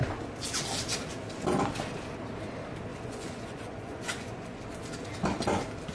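Papery husks being peeled off tomatillos by hand: scattered crackling rustles, with a few sharper knocks, the loudest about one and a half seconds in and two more near the end.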